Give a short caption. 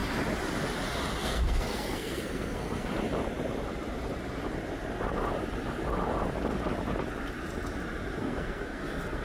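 Wind buffeting the microphone on an open ferry deck.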